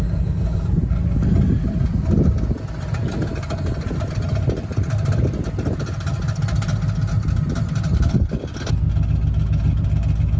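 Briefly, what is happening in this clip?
Engine of a red Sierra wrecker idling.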